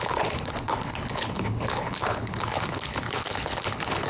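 Snack wrapper crinkling and rustling as it is unwrapped by hand: many small irregular crackles.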